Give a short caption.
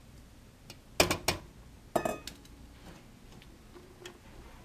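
Old metal coffee pot clattering as solid candle-wax discs are tipped into it and the pot is handled.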